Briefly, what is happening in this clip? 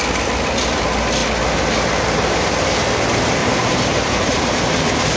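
A slow train drawing nearer, growing gradually louder.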